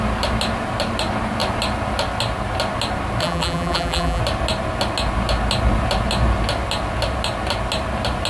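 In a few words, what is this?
clicking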